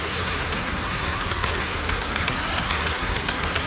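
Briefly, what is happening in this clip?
HO-scale model trains, an EH200 locomotive with tank cars and a KiHa 40 railcar, rolling on the track with a steady hiss-like rattle of wheels on rails.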